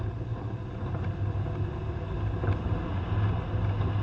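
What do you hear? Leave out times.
Toyota Land Cruiser running along under way: a steady low engine drone with road noise and a few scattered knocks.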